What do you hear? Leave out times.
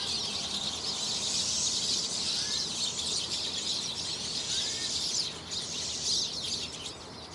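Backyard songbirds chattering and calling in a dense, continuous high-pitched chorus over a steady background hiss.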